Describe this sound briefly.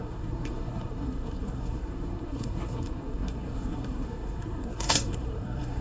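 A metal fork clinking against a glass bowl.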